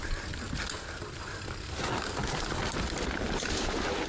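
Mountain bike rolling down a rough trail: tyres on dirt and rock with many short clicks and rattles from the bike. It gets louder about two seconds in.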